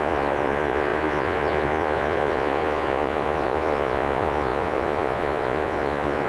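Twin jet engines of an Airbus A330-300 airliner running at low taxi power, a steady even rushing hum that neither rises nor falls.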